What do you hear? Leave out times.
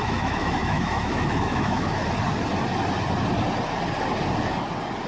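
Flash-flood water rushing steadily across a desert wadi, with the low rumble of vehicle engines as trucks and pickups drive through the flood.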